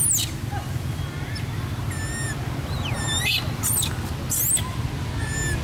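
Baby long-tailed macaque crying: several short, very high-pitched squeals mixed with shorter whistling cries that bend up and down in pitch.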